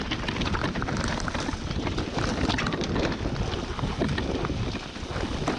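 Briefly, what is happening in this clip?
Full-suspension mountain bike riding fast down a rough, rocky downhill trail: tyres rolling over loose stones and gravel, with constant knocks and rattles from the bike as it hits rocks, and wind rushing over the microphone.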